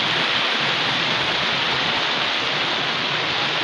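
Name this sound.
river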